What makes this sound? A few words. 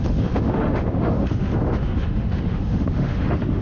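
mountain bike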